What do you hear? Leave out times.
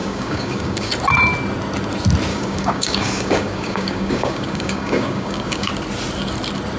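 A person biting and chewing crisp raw green slices close to the microphone.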